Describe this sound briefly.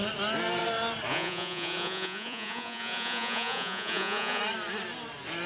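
Small two-stroke engines of several 1/5-scale gas RC trucks racing, revving up and down over and over in overlapping rising and falling whines as the trucks accelerate and brake through the turns.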